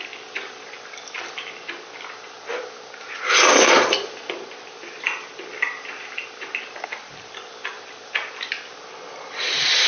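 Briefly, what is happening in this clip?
Close-miked eating sounds: chewing soft cooked greens, with many small wet clicks and smacks.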